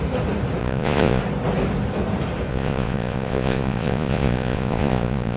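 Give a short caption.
Steady running noise of a Toronto subway train, a Bombardier T1, heard from inside the car at speed: wheels rumbling on the rails under a faint steady hum, with a few sharp clacks from the track.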